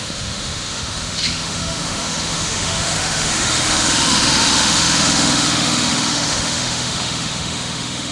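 Small engine of a miniature-railway locomotive running steadily as the loco comes up, passes close by and draws away; it grows louder to a peak about three and a half to five and a half seconds in, then fades.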